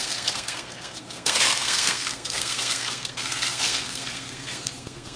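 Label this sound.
aluminium foil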